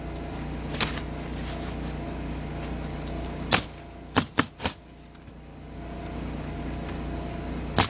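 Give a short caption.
Pneumatic roofing nailer driving nails through asphalt shingles.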